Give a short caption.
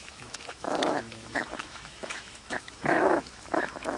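Puppies eating rice off a plate: a steady run of small wet chewing and smacking clicks, broken by several short vocal noises from the puppies.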